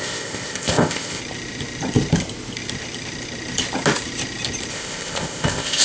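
Nylon zip ties being pulled tight by hand around a small FPV board camera on a multirotor frame: a handful of short plastic clicks and handling rustles spread out over a few seconds, the loudest about four seconds in.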